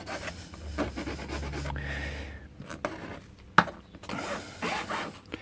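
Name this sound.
key file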